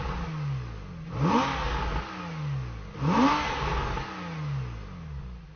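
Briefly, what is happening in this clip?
Porsche 991 flat-six engine through a Techart sports exhaust with its exhaust valves closed, standing still.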